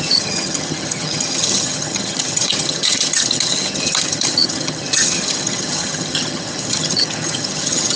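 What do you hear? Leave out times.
African elephant stripping bark and breaking twigs off a mopane tree with its tusks and trunk: irregular cracking, snapping and tearing of wood.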